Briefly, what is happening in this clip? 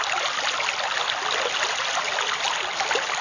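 Shallow river water flowing.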